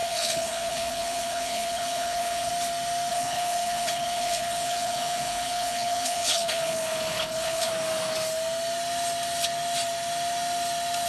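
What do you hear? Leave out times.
A few knocks and handling noises.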